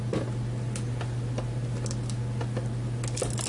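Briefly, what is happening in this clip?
Cardboard figure box and plastic packaging being handled: a few scattered clicks and rustles.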